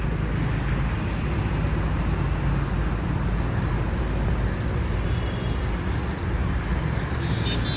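Steady hum of road traffic rising from the street below, with no single vehicle standing out.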